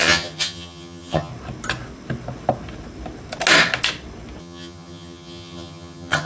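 Hand staple gun snapping twice, about three and a half seconds apart, driving staples into the wooden gussets of a wing rib in its jig. Lighter clicks and taps of the tool being handled come between the shots and near the end.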